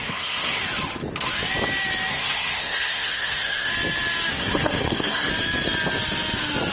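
Vehicle winch pulling an overturned 4x4 on a taut cable, its motor and gears giving a loud steady whine that sags slightly in pitch. It stops briefly about a second in, then runs on and cuts off suddenly near the end.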